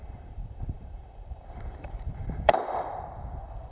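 A single shotgun shot about two and a half seconds in that brings the bird down. Low rustling noise runs before it.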